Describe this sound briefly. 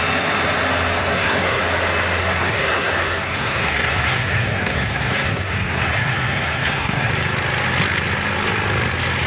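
Tractor engine running under load, driving a PTO forestry mulcher whose rotor grinds through undergrowth and soil in a loud, steady noise.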